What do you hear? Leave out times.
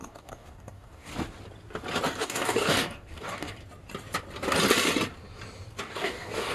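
Thin titanium panels of a folding camping wood stove clinking and clanking as it is handled and assembled, in an irregular run of metallic clatters and scrapes.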